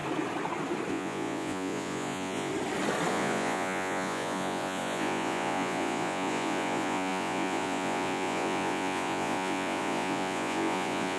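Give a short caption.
Shallow stream running over rocks.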